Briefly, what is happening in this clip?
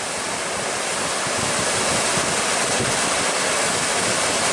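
Waterfall pouring over a wide rock ledge into a river pool: a steady, even rushing of falling water.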